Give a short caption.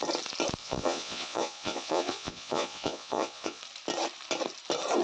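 Chopped onions sizzling in hot oil with mustard seeds in a metal kadai.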